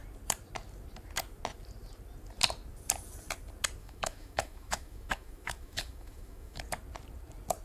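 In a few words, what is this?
slime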